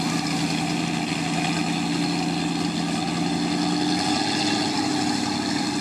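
Lifted full-size Ford Bronco's engine running at steady revs as the truck crawls on big mud tires through shallow mud and water. The engine note changes about four seconds in.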